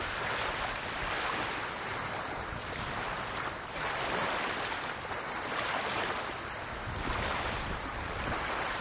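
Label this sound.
waves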